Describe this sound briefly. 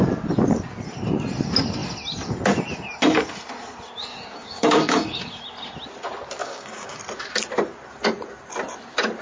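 Plastic tailgate trim panel of a Peugeot 106 being prised off by hand: a string of sharp clicks and knocks as its retaining clips pop free and the panel is handled.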